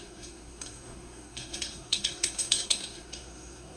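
Computer keyboard typing: a few scattered key clicks, then a quick run of about a dozen keystrokes as a short phrase is typed.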